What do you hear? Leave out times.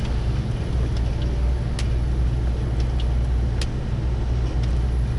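Truck running steadily at road speed, heard inside the cab: a low, even engine drone with road noise.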